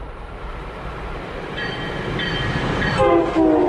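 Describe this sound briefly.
A train passing at speed.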